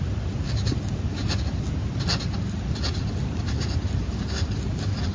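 Felt-tip marker drawing short zigzag strokes on paper, heard as a faint, irregular series of scratchy squeaks.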